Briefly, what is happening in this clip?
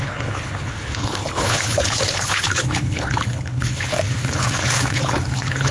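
Wet sand-cement chunks crunching and crumbling under bare hands in a pan of water, with many gritty crackles, bits dropping into the water and water trickling.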